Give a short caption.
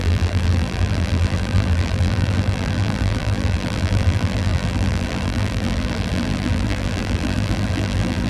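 Freight train cars rolling past: a steady low rumble of wheels on rail, easing slightly as the train goes by.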